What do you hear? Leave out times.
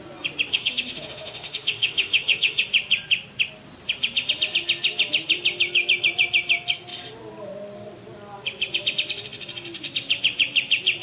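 Cucak jenggot (grey-cheeked bulbul) giving its harsh buzzing 'besetan' rattle.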